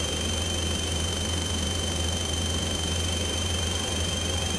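Light aircraft's piston engine and propeller running steadily in cruise, heard from the cockpit, with a thin steady high whine over the low drone.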